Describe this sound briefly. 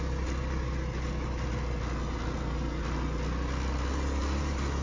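Motorcycle engine running steadily with a low, even hum.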